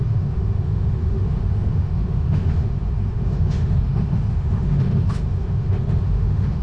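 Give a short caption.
Z 20500 double-deck electric train running along the line, heard from the driver's cab: a steady low rumble with a steady hum above it and occasional sharp clicks from the wheels.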